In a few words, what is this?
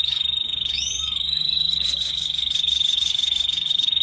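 canary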